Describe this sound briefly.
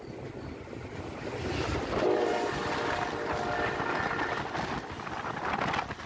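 An oncoming train passes close on the adjacent track.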